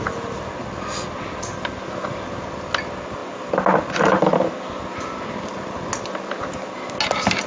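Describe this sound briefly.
Small metal coaxial antenna connectors handled and screwed together on a wooden bench: scattered clicks, taps and brief scrapes, a handful spread through, over a faint steady hum.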